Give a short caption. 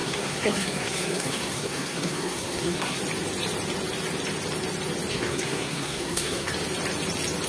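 Eggplant slices frying in hot oil in a pan: a steady sizzle with many small scattered pops and crackles.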